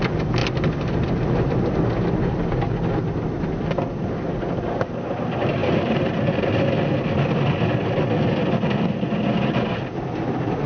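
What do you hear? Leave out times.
Automatic car wash heard from inside the car: water jets and cloth brushes working over the windshield and body make a steady heavy rush over a low rumble.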